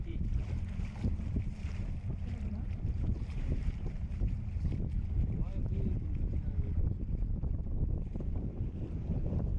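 Boat motor running steadily under way, with wind buffeting the microphone.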